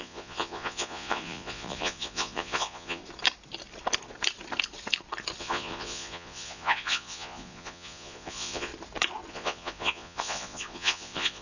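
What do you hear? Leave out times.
Close-miked biting and chewing of flaky egg-yolk pastries (dan huang su): irregular soft crunches and crackles of the pastry crust, with chewing mouth sounds.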